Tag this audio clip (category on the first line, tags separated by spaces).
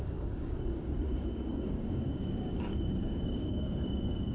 Sound effects > Vehicles
tram rail vehicle